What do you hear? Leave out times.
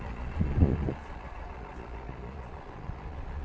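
Diesel engine of a 1991 Ford L8000 truck idling steadily, with wind buffeting the microphone.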